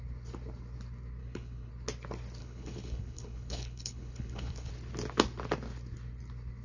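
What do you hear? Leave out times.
Hands handling a denim tote bag and its crossbody strap: scattered light clicks and jingles of the metal clasps and hook rings, with brief fabric rustles, over a low steady hum.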